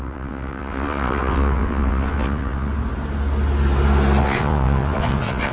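Harley-Davidson Sportster Iron's V-twin engine, converted to 1200, idling steadily through an S&S 2-into-1 exhaust. It grows louder about half a second in.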